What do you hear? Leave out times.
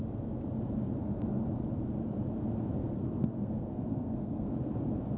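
Steady road and engine noise heard inside a moving car's cabin.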